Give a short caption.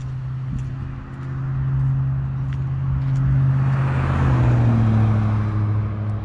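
A motor vehicle's engine running nearby.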